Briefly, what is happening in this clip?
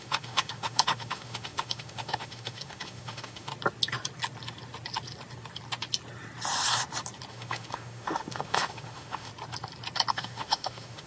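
Close-miked eating: a steady run of soft wet chewing clicks as rice mixed with braised chicken is eaten from a bowl with a spoon.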